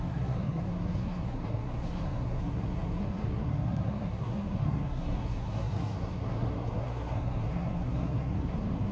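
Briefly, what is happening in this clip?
Mercedes-Benz Conecto G articulated bus heard from inside while driving: a steady engine and drivetrain drone mixed with road noise. The low engine note shifts a few times as the bus changes speed.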